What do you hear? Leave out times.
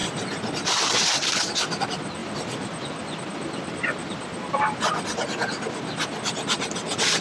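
Hand pruning saw rasping into a lychee branch in short, irregular bursts of strokes.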